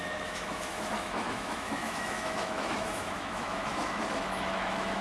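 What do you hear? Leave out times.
Inside a JR East E127 series motor car running on the line: the whine of its Toyo Denki GTO VVVF inverter and traction motors rises slowly in pitch as the train gathers speed, over a steady rumble and wheel clatter on the rails.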